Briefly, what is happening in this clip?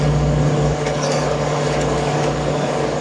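Steady drone of the fishing boat's diesel engines and deck machinery running.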